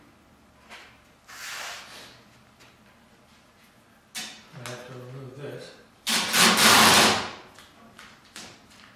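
Adhesive tape pulled off a roll: a short rip about one and a half seconds in, then a louder, longer rip of about a second near seven seconds, the loudest sound here.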